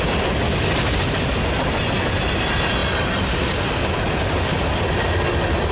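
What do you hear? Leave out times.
Covered hopper cars of a grain train rolling past, their steel wheels rumbling and clacking over the rail joints.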